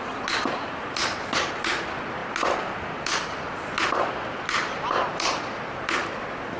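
Repeated hard blows driving yellow plastic felling wedges into the back cut of a large tree trunk, about two strikes a second, each a sharp knock. The wedges are being hammered in to lift and tip the tree.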